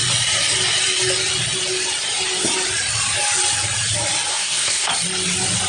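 Cumin paste and ground spices sizzling and bubbling in hot oil in a cast-iron kadai, a steady frying crackle.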